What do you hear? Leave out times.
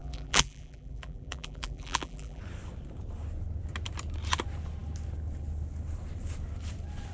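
Scattered clicks, knocks and rustles of someone moving through dry grass and brush and handling a gun, over a low steady hum.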